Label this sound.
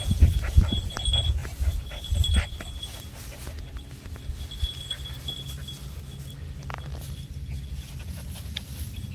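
dog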